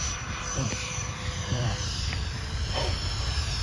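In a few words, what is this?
RC jet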